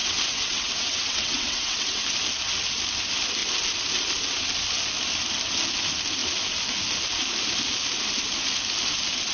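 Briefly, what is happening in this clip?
Heavy rain on a car driving along a highway: a steady hiss of rain and tyres on the wet road over the low rumble of the car.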